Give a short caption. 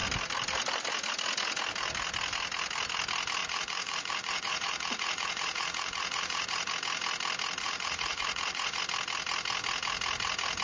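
Vehicle engine idling steadily, with a fast, even pulse.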